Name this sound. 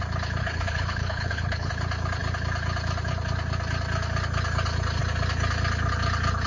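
diesel engine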